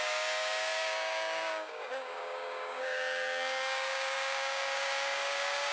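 Porsche Cayman S 3.4-litre flat-six under hard throttle, heard from inside the cabin, slowly climbing in pitch. About two seconds in the throttle lifts and the engine goes quieter for about a second, then comes back on full power at a lower pitch and climbs again.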